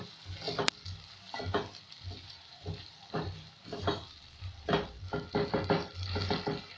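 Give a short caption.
Wooden spoon stirring sliced tomatoes and onions in a metal pot of hot oil: irregular scrapes and knocks against the pot over a steady sizzle.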